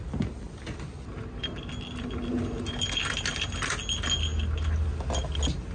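Keys on a key ring jangling as a key is worked in a door's cylinder lock to unlock it, with a sharp metallic click about three and a half seconds in.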